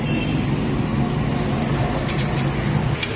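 A steady low hum that stops about two and a half seconds in, with a few light metal clicks near the end as the steel wrench tool is set into a bench vise.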